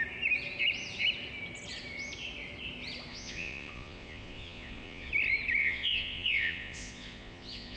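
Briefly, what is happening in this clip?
Small birds chirping.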